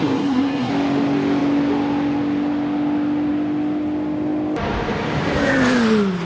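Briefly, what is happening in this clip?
Ferrari Challenge race cars' engines at racing speed, heard across several cuts.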